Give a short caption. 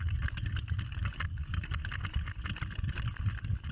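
Pedal go-kart rolling fast over the track surface: a steady rumble with rattling from the kart, and wind buffeting the kart-mounted microphone.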